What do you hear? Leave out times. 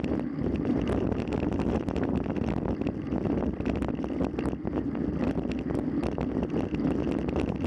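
Wind buffeting the microphone.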